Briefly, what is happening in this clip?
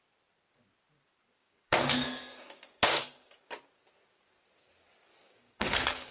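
Hammerli Xesse Sport .22 LR pistol firing four shots at uneven intervals, each a sharp crack ringing on inside a wooden shooting shed, with a couple of lighter clinks between shots.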